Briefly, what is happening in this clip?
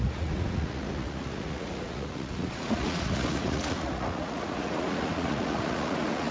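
Rough, storm-driven sea, whipped up by an approaching typhoon: waves surging and breaking continuously, swelling and easing.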